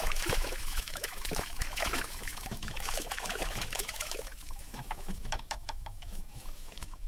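Water splashing and sloshing against the hull of a drifting boat, with a steady low rumble of wind on the microphone and many irregular small knocks and clicks.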